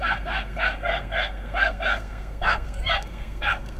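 A dog barking, about a dozen short barks in quick succession, some in pairs.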